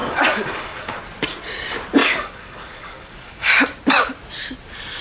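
A young boy coughing repeatedly, about half a dozen short, harsh coughs, as he chokes on cigarette smoke.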